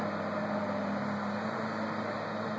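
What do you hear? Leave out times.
Tracked hydraulic log loader's diesel engine running steadily as the grapple lifts and swings logs, its pitch wavering slightly with the hydraulic load.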